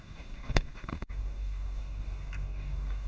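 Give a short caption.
Wind buffeting the microphone and water rushing along the hull of a sailing yacht under way, with several sharp knocks and clicks.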